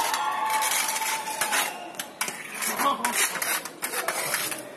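Steel hand trowels scraping and clinking against a metal tray as a dry sand, cement and bio-ash mortar mix is turned over, in irregular strokes.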